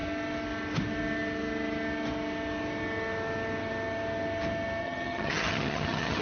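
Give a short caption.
Horizontal hydraulic baler machinery running.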